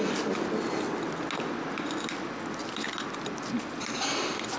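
A metal prying tool scraping and clicking against the pressed-on seal and thin tin shell around a water pump shaft, as the old seal is worked off. Irregular sharp metallic clicks, with a quick run of them about three seconds in and a short scrape a little after four seconds.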